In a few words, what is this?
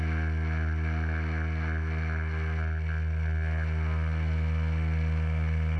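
pressure washer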